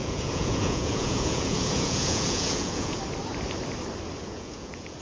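Surf breaking over a rocky shore: a wave crashes and rushes in, loudest around two seconds in, then slowly dies away.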